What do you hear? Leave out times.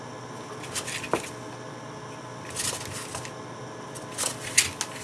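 Chinchilla taking a sand bath in a bowl: faint, irregular bursts of sand rustling and scratching as it scrabbles and shifts in the sand.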